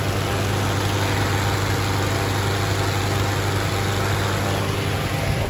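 Engine-driven hot air balloon inflation fan running steadily, a loud, even low drone as it blows air into the envelope.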